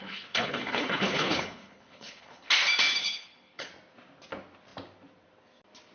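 Metal clatter from handling a motorcycle engine on a floor jack: a rough scraping clatter about half a second in, then a sharp metallic clang that rings briefly about two and a half seconds in, followed by a few lighter knocks.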